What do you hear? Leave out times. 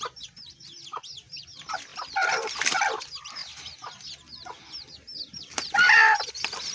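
Chicks peeping in quick, high chirps while chickens cluck, with a few louder calls now and then.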